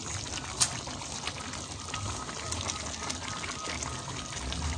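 Spicy chicken-feet sauce simmering in a metal wok: a soft, steady bubbling, with one sharp click about half a second in.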